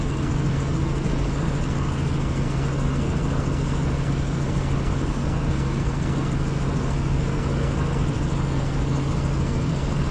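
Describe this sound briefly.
Helicopter in flight: a loud, steady drone of engine and rotor noise with a strong low hum, unchanging throughout.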